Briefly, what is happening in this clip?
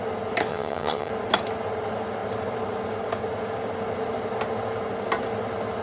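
Steady mechanical hum, like a fan running.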